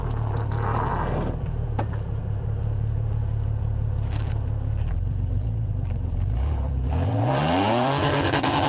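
Rock crawler's engine running at low revs while it climbs a rock ledge, with a few short knocks of the truck on the rock. Past the two-thirds mark the engine revs up, its pitch rising and then holding high.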